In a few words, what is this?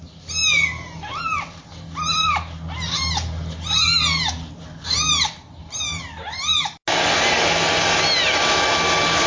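kitten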